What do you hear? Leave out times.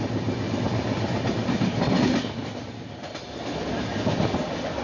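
North East Superfast Express passenger train running, heard from inside a coach at an open window: a steady rumble of wheels on rails, with the wheels clacking sharply a few times.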